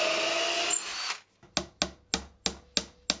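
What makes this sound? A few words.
drill and hammer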